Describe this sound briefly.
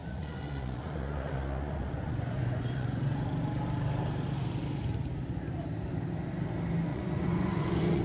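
Busy street traffic: motorcycles and motor rickshaws running past in a steady rumble, with short horn toots a few times, the loudest late on.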